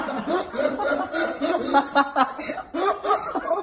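A person laughing, a run of short, quick chuckling bursts.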